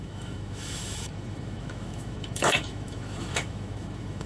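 Small handling noises from a soldering iron and a 9V battery being turned in the fingers. A faint short hiss comes about a second in, then one sharp tap near the middle and a lighter click a second later.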